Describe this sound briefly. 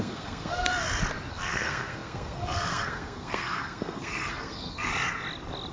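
A crow cawing repeatedly.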